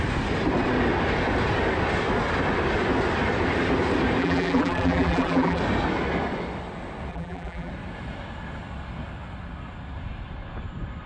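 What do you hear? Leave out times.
Train horn sounding in two blasts.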